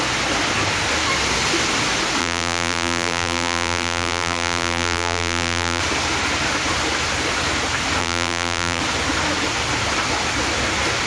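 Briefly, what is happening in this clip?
Steady rush of flowing water, an even hiss with no break.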